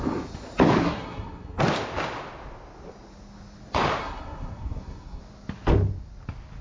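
Four gunshots from other shooters on the range, each a sharp crack with an echoing tail, irregularly spaced about one to two seconds apart.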